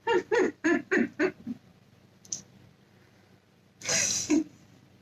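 A woman laughing: a quick run of five or six short 'ha' pulses, then a breathy burst of air about four seconds in.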